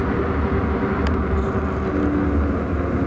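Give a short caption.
Heavy wind rush and rumble on a bike-mounted camera's microphone while cycling along a road, with a motor hum that glides slowly up and down in pitch.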